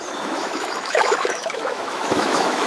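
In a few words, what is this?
river water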